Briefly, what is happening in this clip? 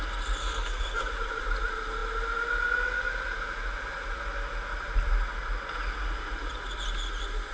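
Electric go-kart motor whining over the rumble and rattle of the kart at speed, the whine rising again and again as the kart accelerates out of corners and falling off into them.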